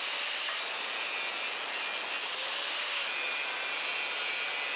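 Abrasive chop saw cutting through a threaded steel bolt clamped in its vise, the cut-off wheel grinding through the metal with a steady hiss and a slight rise and fall in pitch. It stops suddenly near the end.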